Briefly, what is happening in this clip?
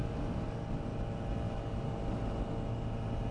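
Kawasaki Z900's inline-four engine pulling away and accelerating through several quick upshifts.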